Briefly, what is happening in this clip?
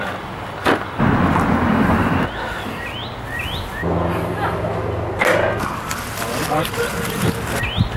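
An extension cord's plug snapping out of an outdoor wall outlet as the cord is yanked.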